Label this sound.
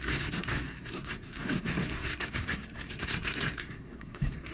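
plastic bag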